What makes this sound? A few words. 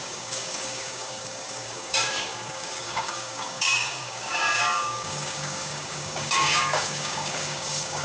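pots and pans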